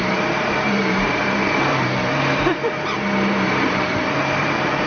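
Dyson vacuum cleaner running steadily on carpet: a rush of air with a high motor whine and a low hum, broken by two faint clicks, one just after the start and one about halfway through.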